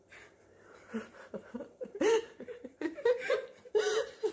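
A woman laughing and chuckling in short breathy bursts, faint at first and louder from about two seconds in.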